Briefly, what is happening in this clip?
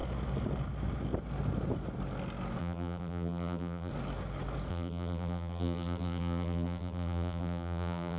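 M109 self-propelled howitzer driving at speed on a dirt track: its diesel engine runs with a steady drone over the clatter of its tracks, mixed with the rumble of the filming car on the same dirt road.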